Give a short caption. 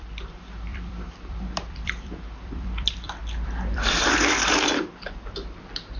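Thin noodles slurped from a bowl of noodle soup, with wet chewing and mouth clicks in between.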